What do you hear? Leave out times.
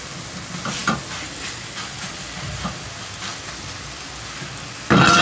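Chicken and onions sizzling in a metal frying pan while a spatula stirs them, with scattered scraping and tapping against the pan.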